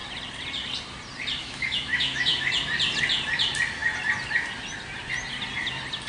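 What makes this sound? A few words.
birds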